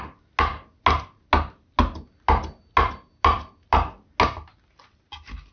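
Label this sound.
adze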